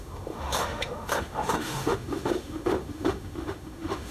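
Close-miked eating sounds: chewing and wet mouth clicks and smacks as a piece of boiled egg is bitten and chewed, coming in short irregular clicks about three or four times a second.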